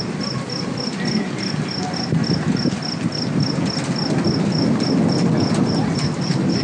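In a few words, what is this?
cricket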